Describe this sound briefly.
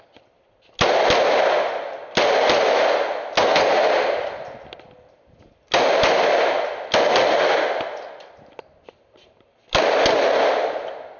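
Shot-timer start beep.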